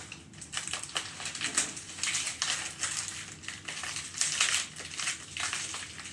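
Plastic poly mailer bag crinkling and rustling in irregular bursts as hands pull and work at it to get it open.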